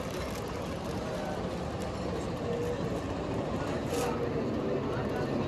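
Steady rain falling on a tent canopy and dripping into standing water on the floor.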